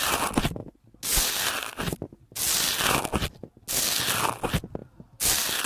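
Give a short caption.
Bubbly foam slime crackling as a small metal tool is pressed into it over and over.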